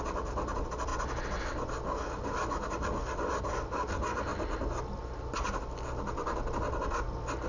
Sound effects > Objects / House appliances
OBJWrite-Blue Snowball Microphone Rolling Ball Pen, Writing Nicholas Judy TDC
A rolling ball pen writing.